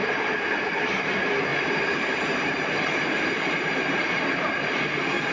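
Moscow Metro Moskva-2020 train running in along the station platform: a loud, steady rush of wheels and running gear with high whining tones above it.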